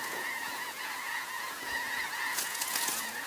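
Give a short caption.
A flock of wild geese flying over, many birds honking together in a continuous, distant chatter.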